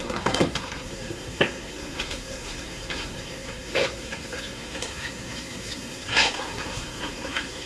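Whisky and then a bottled mixer poured over ice into a glass to make a highball, with a few sharp clinks of ice and glass.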